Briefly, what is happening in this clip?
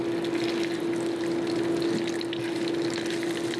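Food sizzling in a non-stick aluminium frying pan.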